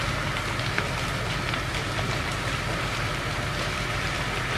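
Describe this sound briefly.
A large timber barn fire burning hard: a dense steady crackle scattered with sharp pops, over the steady low hum of a fire engine's motor.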